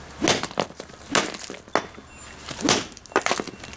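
Golf club striking the shaded-pole motor of a smashed plastic exhaust fan on concrete: four sharp hits under a second apart, then a few lighter knocks.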